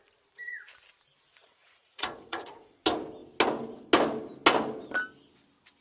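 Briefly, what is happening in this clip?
Hammer striking the steel leaf spring and its clamp on a tractor trolley.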